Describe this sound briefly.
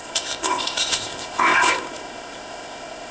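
Metal camp cooking pot handled.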